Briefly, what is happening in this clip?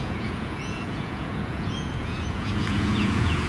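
Birds chirping in short calls over a steady outdoor background.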